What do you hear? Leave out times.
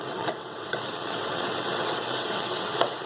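Prawn masala gravy sizzling steadily in a stainless steel kadai, with a perforated metal skimmer scraping and clicking against the pan as it is stirred.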